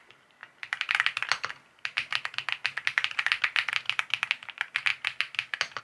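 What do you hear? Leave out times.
Fast typing on a gasket-mounted aluminium-cased mechanical keyboard (EPOMAKER x Feker Galaxy80) with Marble White switches.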